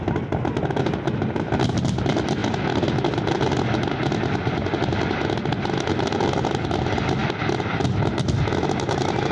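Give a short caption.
Fireworks display finale: a dense, continuous barrage of shell bursts.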